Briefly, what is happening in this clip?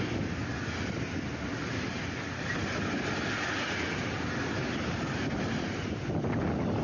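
Container freight train passing close by: the continuous noise of loaded container wagons running over the rails.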